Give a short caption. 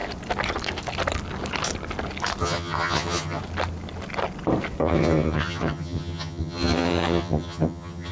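Corn tortilla tacos being picked up and handled on a clay plate: crackling, rustling and scraping.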